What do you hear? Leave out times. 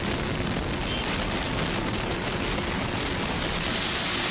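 Heavy wind buffeting the microphone at riding speed, over the steady running of several motorcycle engines.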